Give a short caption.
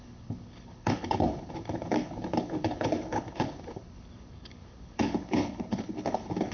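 Light metallic clicking, scraping and rattling of a hand 10 mm nut driver on the nuts of a car's fuel tank access cover as they are unscrewed, in three bouts separated by short pauses.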